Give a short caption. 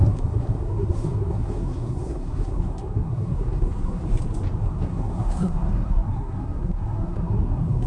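Inside the cabin of a 2015 Hyundai Sonata being driven on a racetrack.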